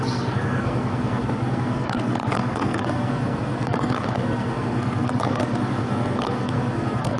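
Light taps and scratchy clicks from fingers working at the camera lens, close to the microphone, coming in short clusters every second or so over a steady low hum.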